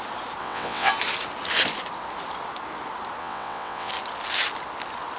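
Wood fire burning in a metal fire box, with a few sharp cracks and metallic clicks about one, two and nearly four and a half seconds in as metal tongs turn a foil-wrapped parcel in the flames.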